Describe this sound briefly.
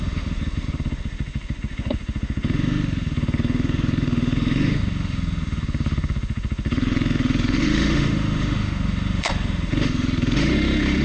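2017 KTM 450 EXC-F Six Days dirt bike's single-cylinder four-stroke engine running while being ridden, its pitch rising and falling over and over as the throttle opens and closes.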